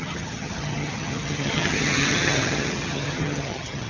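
Street traffic noise: a steady rush that swells over a couple of seconds in the middle and fades again, a car passing on the road.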